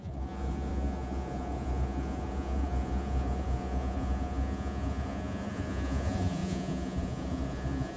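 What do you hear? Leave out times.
Outboard motor on an inflatable dinghy running steadily, heard from across the water.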